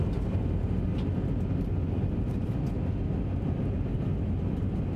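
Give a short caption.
Jet airliner engines heard from inside the cabin, spooling up for the takeoff roll.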